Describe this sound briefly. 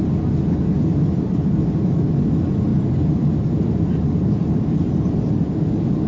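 Cabin noise of a Boeing 737-800 climbing out just after takeoff: its CFM56-7B engines at climb power and the air rushing past the fuselage, heard from a window seat over the wing as a steady low-pitched roar with no change.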